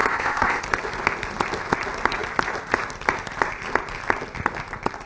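Audience applauding, with one person's loud claps close to the microphone, about three a second, standing out from the rest. The applause dies away near the end.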